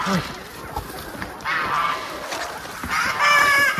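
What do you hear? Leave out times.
A flock of free-range chickens clucking.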